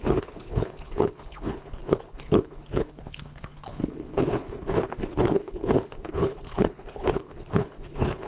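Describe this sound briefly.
Frozen purple ice cubes being bitten and chewed close to the microphone: rapid, repeated crisp crunches with short lulls between mouthfuls.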